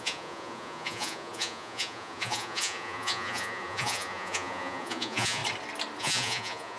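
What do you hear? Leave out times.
Freshly rebuilt 70cc two-stroke Yamaha Zuma engine (vertical Minarelli with a Polini Corsa kit) being kicked over again and again, sputtering on a few attempts.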